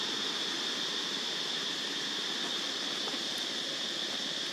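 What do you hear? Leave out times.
Steady high-pitched drone of cicadas, unbroken and even in level over a continuous hiss.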